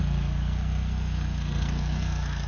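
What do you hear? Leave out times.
ATV engine running under load as it tows a round hay bale on a bale unroller through snow.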